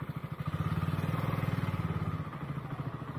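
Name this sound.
motorcycle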